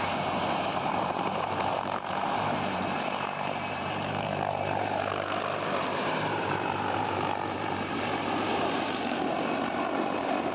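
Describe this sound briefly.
Mil Mi-2 helicopter flying low passes: the whine of its twin turboshaft engines over the steady beat of the main rotor.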